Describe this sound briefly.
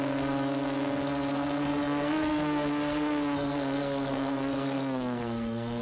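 The Walkera 250 racing quadcopter's brushless motors and propellers whine loudly, heard from the drone's own camera, their pitch rising and falling with the throttle. A thin steady high tone sits over the whine.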